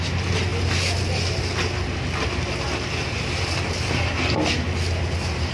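A steady low mechanical hum with a faint hiss over it, and one short knock about four seconds in.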